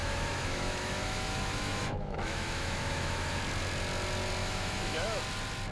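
Supercharged 6.2-litre Hemi V8 of a Hennessey HPE850 Dodge Challenger Hellcat pulling at full throttle through a rolling acceleration run to about 134 mph. It runs loud and steady with heavy wind rush, and breaks briefly about one and a half seconds in.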